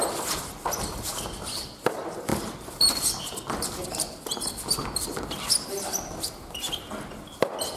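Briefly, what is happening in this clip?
Badminton rally: rackets hitting a shuttlecock in repeated sharp strikes, with sports shoes squeaking in short high chirps on the wooden gym floor as players lunge, and voices calling out.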